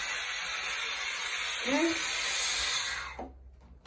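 Air hissing steadily out of a balloon through a soap-bottle cap into a homemade CD hovercraft; the hiss dies away about three and a half seconds in as the balloon empties.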